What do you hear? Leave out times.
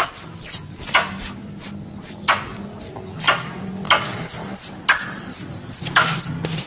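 Tree squirrel calling.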